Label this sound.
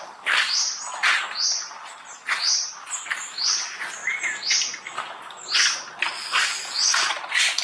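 animal calls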